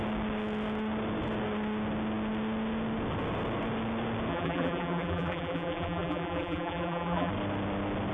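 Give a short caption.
Extra 300 model aircraft's engine running in flight, heard very loud from the onboard camera together with rushing air.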